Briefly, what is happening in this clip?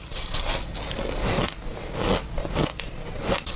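Crushed white ice being bitten and chewed close to a clip-on microphone.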